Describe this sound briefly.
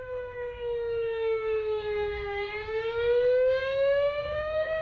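Outdoor tornado warning siren wailing.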